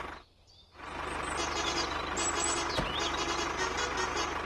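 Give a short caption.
Tractor engine running steadily with a low knocking chug.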